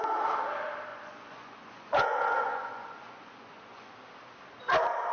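Dog barking during rough play: three loud barks about two and a half seconds apart, each ringing on briefly in the echoing hard-walled room.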